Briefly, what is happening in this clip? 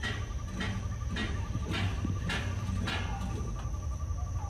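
Outdoor insect ambience: a steady high-pitched insect drone over a low background rumble.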